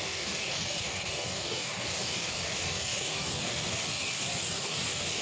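Steady rumble and hiss of a passenger train running slowly through a station, heard from inside the carriage.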